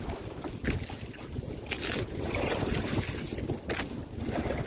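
Wind buffeting the microphone and sea water lapping against the wooden hull of a small outrigger boat, a steady rough rumble with no engine running, broken by three short sharp sounds.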